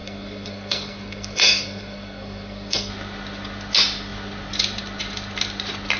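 Sharp snaps and cracks of 3D-printed support material breaking away from a carbon-fibre-filament print as it is pulled off by hand: a few separate snaps, the loudest about one and a half seconds in, then a run of smaller crackles near the end. The supports come away easily.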